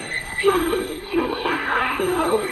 Kaohsiung Main Station, Taiwan - Walking in the station
Walking in the station, Warning sound broadcasting
Kaohsiung City, Taiwan, 16 May 2014, ~12:00